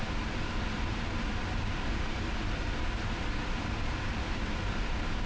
Arboretum Ln, North York, ON, Canada - HVAC in the CTASC Vault
Recorded in the storage vault of the Clara Thomas Archives and Special Collections in the basement of the Scott Library at York University. The only sound is the air ventilation system.